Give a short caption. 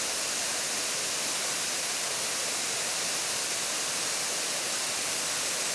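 Steady rushing roar of a waterfall pouring into a pool, constant throughout.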